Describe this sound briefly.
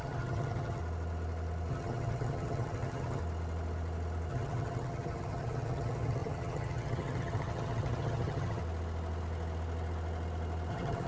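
Inboard diesel engine of an abra water taxi running steadily under way, a loud, even low drone heard from on board.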